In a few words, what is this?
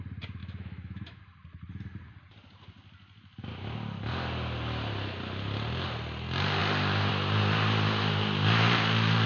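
motorcycle engine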